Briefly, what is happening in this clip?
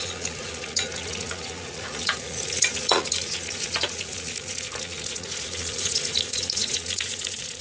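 Beaten egg frying with a sizzle in an oiled rectangular tamagoyaki pan over a gas flame, with scattered light clicks of chopsticks against the pan.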